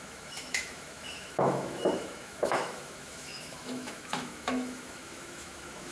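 Steel ladle stirring thin tamarind gravy in a clay pot, knocking against the pot's sides: several short, sharp clinks at uneven intervals, two of them louder than the rest.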